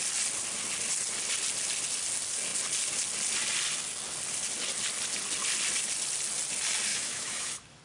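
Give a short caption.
Garden hose nozzle spraying a hard jet of water onto an alloy wheel and tyre, a steady hiss and splash.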